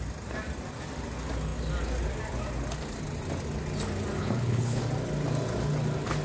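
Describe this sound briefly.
Street traffic: a motor vehicle's engine running on the street.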